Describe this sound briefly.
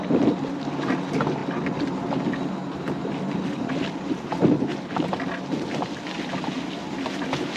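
Electric mobility scooter running along a rough off-road trail: a steady motor whine with frequent clicks and clatter as it rolls over bumps.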